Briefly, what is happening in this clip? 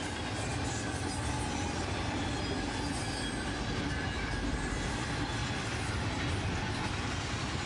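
Double-stack container freight train's cars rolling past at a steady speed: a continuous rumble of steel wheels on rail, with thin steady squealing tones from wheels on the curve.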